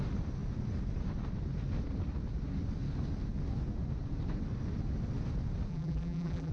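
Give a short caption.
Loud, steady wind buffeting the microphone, a dense low rumble with no clear engine note.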